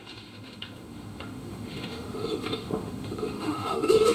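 A person drinking from a cup: liquid and swallowing sounds that grow louder toward the end.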